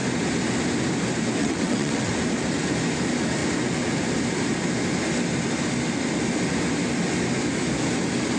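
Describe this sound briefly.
Diesel generator set running steadily under about 68 kW of load, loud and even, with the controller reporting normal running.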